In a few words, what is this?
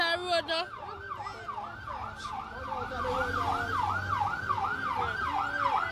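siren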